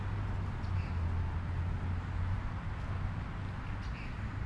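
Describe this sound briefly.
Small birds chirping over a steady low rumble of distant city traffic.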